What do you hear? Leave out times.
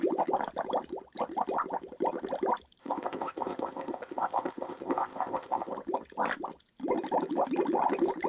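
Water bubbling: a dense stream of bubbles making quick rising blips, with a few short pauses.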